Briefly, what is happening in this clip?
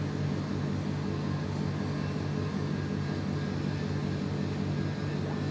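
Steady low mechanical hum over a faint even hiss, with no change throughout: room background noise from a running machine.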